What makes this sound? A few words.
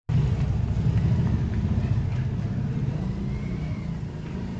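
engine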